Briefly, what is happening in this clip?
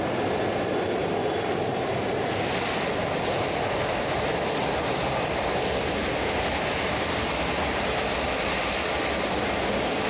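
Jet airliner engines running loud and steady: an even rushing noise with faint whining tones that holds for the whole stretch.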